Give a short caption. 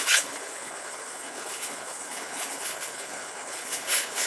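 Metal spoon scraping the seeds and white pith out of halved bitter melon (goya): a few short scratchy scrapes, some in quick pairs, with pauses between.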